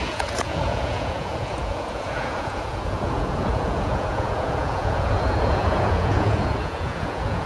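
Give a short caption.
Steady outdoor background rumble and hiss picked up by a handheld camera microphone.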